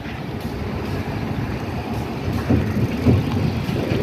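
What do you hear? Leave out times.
Heavy diesel dump truck approaching along the road, its engine growing steadily louder as it nears.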